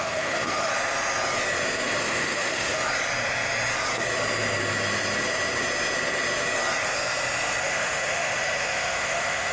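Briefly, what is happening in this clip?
Craft heat tool blowing hot air steadily to dry alcohol ink on a metal embellishment, an even rush of air with a thin steady whine.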